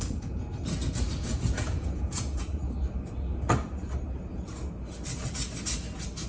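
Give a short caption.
Long knife sawing through a frozen chocolate cake layer, its blade held in the slots of a stainless steel cake-slicing ring: repeated scratchy rasping strokes with a couple of sharp clicks.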